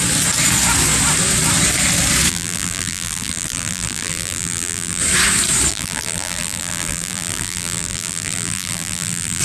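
Steady low rumble under a faint high hiss, with scattered small clicks and rustles as a young sika deer nibbles at a deer cracker held out among cypress branches.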